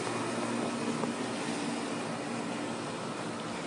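Steady outdoor background hum with a hiss of noise and no distinct events, like a distant machine or air-conditioning unit running.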